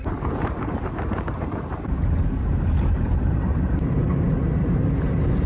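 A car driving at speed on a highway, heard from inside: steady low road and engine rumble with wind noise, growing a little louder about one and a half seconds in.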